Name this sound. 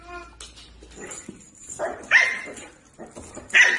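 puppy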